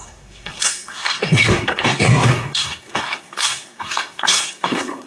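Raw chicken pieces being squeezed and turned by hand in a stainless steel bowl: an irregular run of wet squelches and slaps.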